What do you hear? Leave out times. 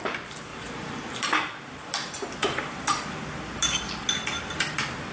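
Metal forks and spoons clinking and scraping against ceramic plates and bowls during a meal, in irregular, sharp clinks.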